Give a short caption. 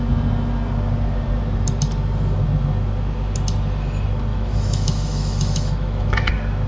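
A dozen or so scattered, separate clicks of computer keys while working in a 3D modelling program, over a steady low hum.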